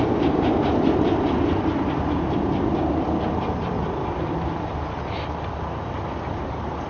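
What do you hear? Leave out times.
A jet aircraft passing.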